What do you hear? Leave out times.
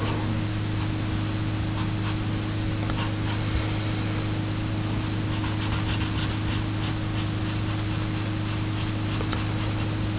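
A felt-tip marker drawing on paper: runs of short, quick strokes as lines are inked in, with pauses between the runs.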